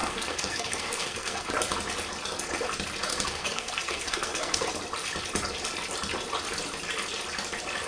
Sound effects > Objects / House appliances
Bath tap running Loop
Bath running in a tiled bathroom.
Running, Bathroom, Bath, Water, Tub, Tiles, Tap